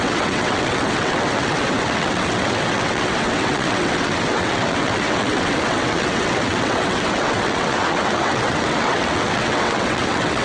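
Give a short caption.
Steady rush of wind noise over a motorcycle-mounted camera's microphone at highway speed, evenly loud throughout and drowning out any engine sound.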